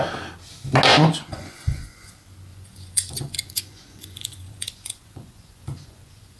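Light metallic clicks and scrapes of a steel pick probing inside a brass lock cylinder, working at its pins and springs: a cluster of quick ticks about three seconds in and a few more near the end.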